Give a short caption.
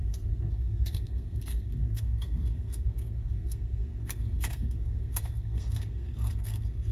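Yellow-headed water monitor crunching quail eggs.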